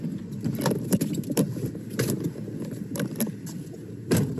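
Storm-chase vehicle driving on a rough road, heard from inside the cab: a steady road rumble broken by repeated knocks and rattles.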